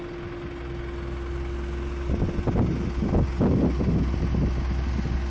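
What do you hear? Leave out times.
Diesel engines of a Valtra N142 tractor and a Hitachi EX130 excavator running steadily, with a constant hum and a held drone.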